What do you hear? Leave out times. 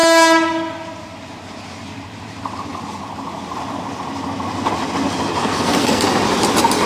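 Diesel locomotive running light, with no carriages.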